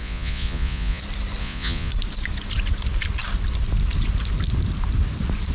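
Water trickling, with many small irregular splashing ticks over a steady low rumble.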